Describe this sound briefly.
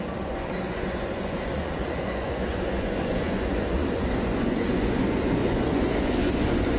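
New York City Subway shuttle train approaching and passing close by, its wheels rumbling on the rails and growing louder as it goes past, with a few brief sharp clatters.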